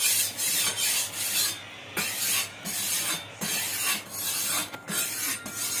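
Repeated rasping, rubbing strokes, about two a second.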